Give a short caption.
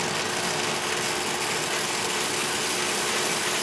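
HHO (oxyhydrogen) gas welding machine running with its micro torch lit: a steady hiss with a faint steady hum.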